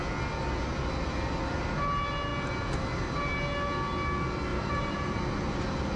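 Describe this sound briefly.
Steady running noise of a vehicle or machine.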